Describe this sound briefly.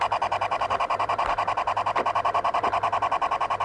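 Garden-railway model locomotive running along its track, heard from the wagon it is pulling.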